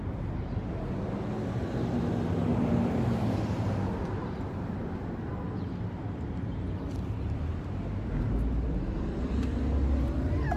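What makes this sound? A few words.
cat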